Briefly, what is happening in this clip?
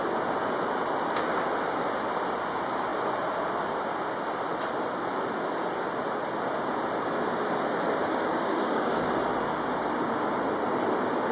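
Steady rushing roar of motorway traffic, even throughout, with no single vehicle standing out.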